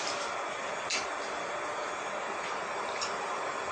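Two light clicks about a second apart, with a fainter one later, over faint steady room noise, from handling a fork and plate of spaghetti.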